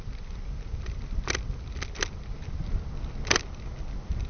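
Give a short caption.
Steady low rumble of wind and handling on a moving handheld camera's microphone.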